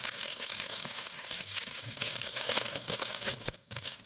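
Foil trading-card pack wrapper crinkling and tearing as it is pulled open and handled by hand, dipping briefly near the end.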